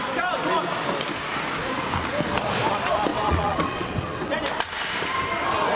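Rink-side spectators talking and calling out, many voices overlapping, with several sharp clacks of hockey sticks and puck on the ice.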